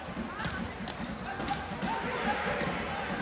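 Futsal ball being dribbled on a hard indoor court, with a sharp thump about half a second in, over a hall of crowd and player voices. The crowd noise swells near the end.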